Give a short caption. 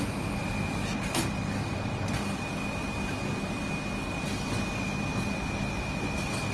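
Steady garment-factory machine noise.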